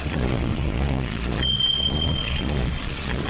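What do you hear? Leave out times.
Wind buffeting a GoPro's microphone on a moving Cannondale CAADX bicycle, with steady tyre rumble.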